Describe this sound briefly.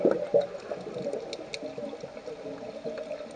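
Scuba diver breathing through a regulator underwater.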